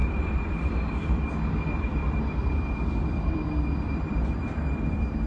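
81-71M metro train running along a station platform, heard from inside the car: a steady low rumble of wheels and running gear with a thin, steady high whine above it. Both cut off abruptly near the end.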